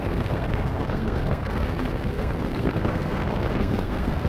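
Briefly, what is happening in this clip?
Steady wind rush over the camera microphone of a Hero Xpulse 200 motorcycle riding at highway speed, with the bike's single-cylinder engine running beneath it as it picks up speed.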